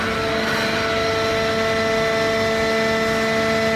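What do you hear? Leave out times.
Horizontal hydraulic waste-paper baler and its feed conveyor running.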